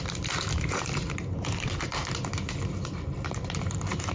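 Trading cards clicking and ticking in rapid, uneven taps as a stack is flicked through and squared up in the hands.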